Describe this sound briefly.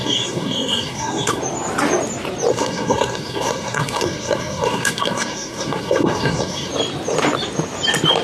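Close-up eating sounds: a hand squishing rice and pork curry, with chewing and lip smacking.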